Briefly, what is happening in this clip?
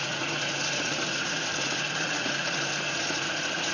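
Homemade mini corn sheller, belt-driven by a reused water-pump electric motor, running steadily with a hum and the rattle of kernels being stripped from cobs fed into it, with a few small clicks.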